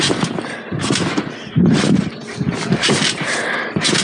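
Irregular soft thuds and rustles of feet bouncing on a trampoline mat, with a faint voice in the background.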